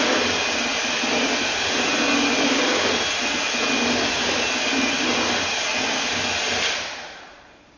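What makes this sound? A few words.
hand mixer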